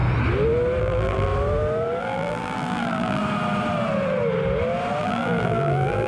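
FPV freestyle quadcopter's brushless motors whining, several pitches gliding up and down together as the throttle changes, with a quick rise in pitch near the end.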